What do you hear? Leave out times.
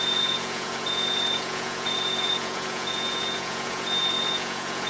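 Tractor engine running steadily at idle while its Kobashi puddling harrow folds up.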